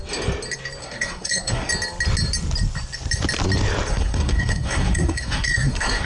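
Handling noise as a dark cock pheasant is picked up from dry grass and lifted, its wings flapping, with crackling and rustling that grows louder about halfway through. A faint high ringing tone comes and goes.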